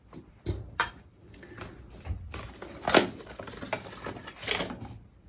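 Small clicks and knocks of a brush being stirred in a ceramic dish of glue solution and laid down in it, with rustling handling in the middle and one sharp click about two and a half seconds in.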